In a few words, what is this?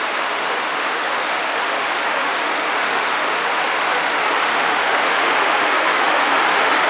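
rain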